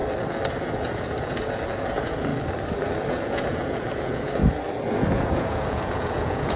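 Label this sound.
traffic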